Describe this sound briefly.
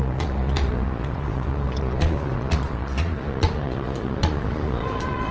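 Large knife chopping fish on a wooden log chopping block.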